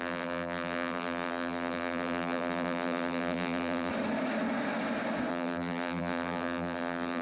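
Boeing 777F freighter's twin GE90 jet engines running at taxi power as the aircraft rolls along the taxiway: a steady, loud rushing hum with a low drone underneath.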